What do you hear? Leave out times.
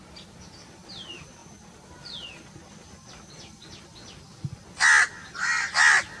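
House crow cawing.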